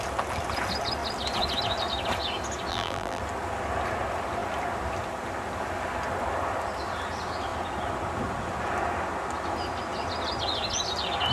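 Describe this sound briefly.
Steady outdoor wind noise on the microphone, with two bursts of high, rapid chirping trills.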